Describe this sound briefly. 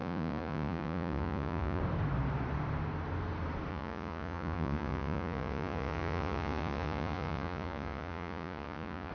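Street traffic: car engines running and passing over steady road noise.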